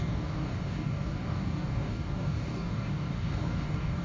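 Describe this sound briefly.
Cabin noise inside a Boeing 777-200ER taxiing with its engines at low thrust: a steady low rumble with a few faint, steady whining tones above it.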